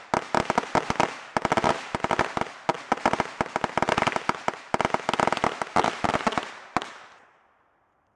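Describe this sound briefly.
A long string of firecrackers going off in a dense, continuous run of sharp cracks.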